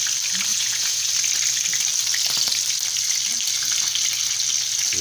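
Dalagang bukid (redbelly yellowtail fusilier) pieces frying in hot oil in a pan: a steady sizzle with many small crackles, over a low hum.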